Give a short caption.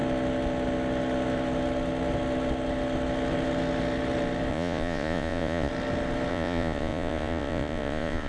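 Vintage Vespa scooter's two-stroke engine running at a steady cruise, heard from the rider's seat with wind rush.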